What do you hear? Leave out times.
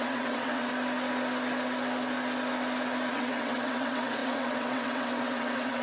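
Dell PowerEdge R710 server's cooling fans running at a constant speed during power-on self-test, a steady rushing noise with a strong, unchanging low hum.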